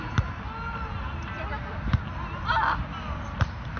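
A volleyball being struck by players' hands and forearms during a beach volleyball rally: three sharp slaps a second and a half or so apart, like a pass, set and attack.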